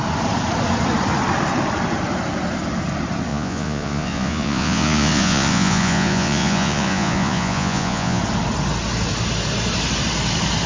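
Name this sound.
vehicle engine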